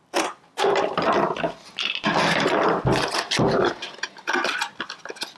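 A paperboard drink carton handled and folded on a wooden tabletop: a run of crinkling and scraping sounds, with two soft knocks about three seconds in as it is set against the table.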